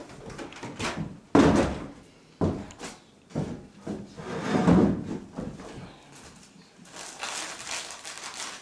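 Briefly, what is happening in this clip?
A few separate knocks and bumps, as of a chair and objects set on a wooden table.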